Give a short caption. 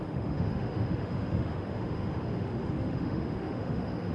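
Rhaetian Railway train running around the curve of a stone spiral viaduct: a steady rumble of wheels on rail that grows slightly louder, with a thin steady high whine above it.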